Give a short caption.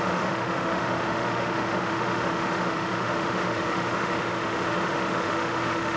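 Western Star semi truck's diesel engine idling steadily.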